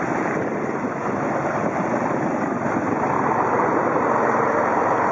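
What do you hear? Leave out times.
Steady rushing noise of a bicycle riding through shallow floodwater, the wheels cutting through the water, mixed with harsh wind noise on the bike-mounted camera's microphone.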